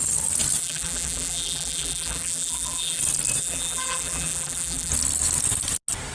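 Tap water running and splashing into a stainless steel sink as a hand is rinsed, steady throughout, stopping abruptly about five and a half seconds in.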